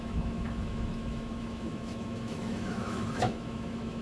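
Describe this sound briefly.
A knife scraping along a plastic cutting board as it slides between the skin and flesh of an olive flounder fillet.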